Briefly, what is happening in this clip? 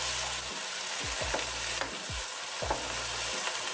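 Onion-tomato-yogurt masala sizzling in ghee in a nonstick wok while a spatula stirs and scrapes it in regular strokes.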